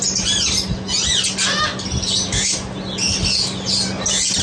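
Caged lovebirds chattering and squawking: a steady run of short, high, rapid chirps and squawks, over a steady low hum.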